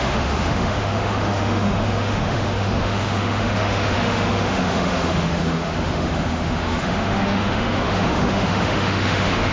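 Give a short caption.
2018 Nitro Z20 bass boat's outboard motor running under way through waves.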